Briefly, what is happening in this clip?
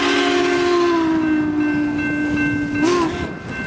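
Southern Pacific 4449's chime steam whistle blowing for a grade crossing as the locomotive approaches and passes.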